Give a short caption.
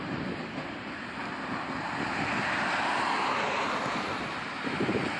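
MBTA Red Line subway train passing close by on a bridge, its wheels clattering over the rail joints.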